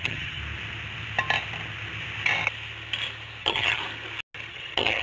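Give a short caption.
Metal spatula scraping and clinking against a wok in repeated short strokes as pieces of fried fish are turned through thick sambal sauce.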